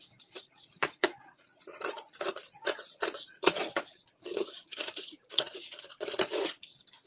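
Large tailor's shears snipping through doubled cotton cloth: a run of short, crisp cuts, about two or three a second, some louder than others.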